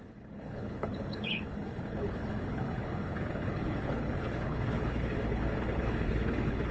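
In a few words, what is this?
hammer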